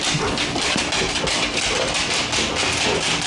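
Dogs' claws clicking on a hard wood-look floor as a Labrador and a German Shorthaired Pointer walk and trot about, in quick, irregular ticks, several a second.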